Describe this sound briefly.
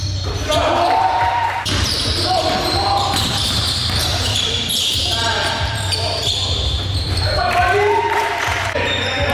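Basketball game in a gym: the ball bouncing on the hardwood floor, with repeated short knocks and indistinct players' voices calling out, echoing in the hall over a steady low hum.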